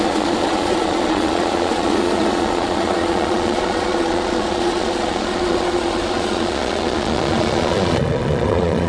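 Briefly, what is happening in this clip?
Volvo FH16 500 log truck's 16-litre straight-six diesel running steadily on a descent, heard from the trailer together with a steady rush of tyre and gravel noise.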